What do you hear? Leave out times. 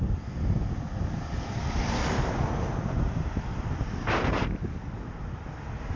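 Wind rumbling on a cyclist's camera microphone while traffic passes close alongside.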